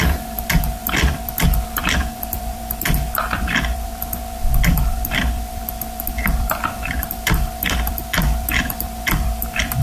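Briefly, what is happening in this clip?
Computer mouse clicking over and over at an uneven pace, each click setting a point of a polygonal lasso selection, over a faint steady hum.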